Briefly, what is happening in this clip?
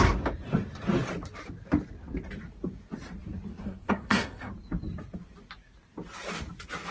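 Things being rummaged and handled: toys and a plastic storage tub shifted about and a wooden-stocked rifle lifted off a metal shelf, making irregular knocks, clunks and rattles.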